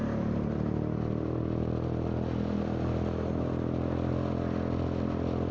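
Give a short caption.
Honda Forza 300 scooter's engine running through an exhaust whose baffle insert has worked loose.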